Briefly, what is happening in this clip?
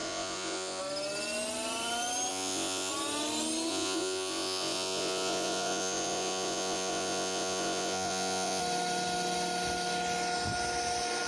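Electric RC helicopter (Align T-Rex 500 under an EC135 scale body with a four-blade rotor head) spooling up.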